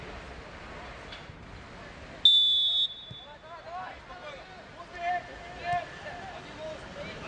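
Referee's whistle, one short shrill blast about two seconds in, signalling the kick-off; players' shouts follow.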